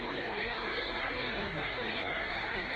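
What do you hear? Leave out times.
Studio audience applauding steadily, heard over a radio broadcast with the treble cut off.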